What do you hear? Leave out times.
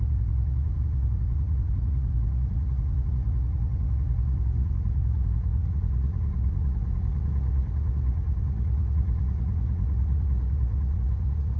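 Piper PA-28-161 Warrior's four-cylinder Lycoming engine running steadily at low taxi power: an even, low drone.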